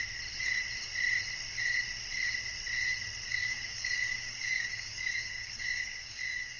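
A faint chorus of crickets chirping on a summer night: a steady high trill, with a louder chirp pulsing about twice a second.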